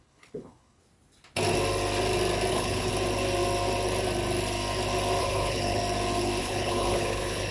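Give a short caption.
A few short handling knocks.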